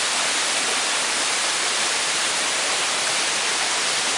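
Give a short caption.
Waterfall's water rushing, a steady, even hiss.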